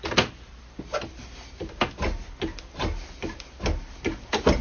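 Irregular metallic clicks and knocks, about three a second, as an adjustable wrench bends a fused TIG-welded steel test piece, welded without filler rod, back and forth in a bench vise, working the weld toward breaking.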